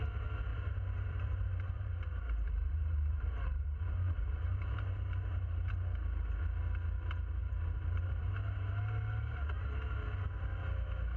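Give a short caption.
Yamaha YXZ1000R side-by-side's inline three-cylinder engine running under load as it drives, revs rising and falling several times, heard from inside the cab over a steady low rumble.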